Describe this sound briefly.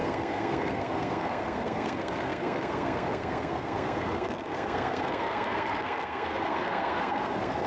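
Steady running noise of a Eurostar Italia high-speed train travelling at speed, heard from inside the passenger carriage, with a faint click or two.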